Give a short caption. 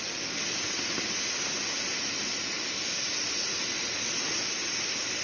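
Oxy-fuel cutting torch cutting through a thick iron plate.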